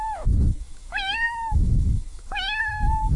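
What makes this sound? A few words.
cat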